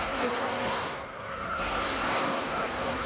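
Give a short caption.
Walk-behind drum floor sander running on old timber floorboards.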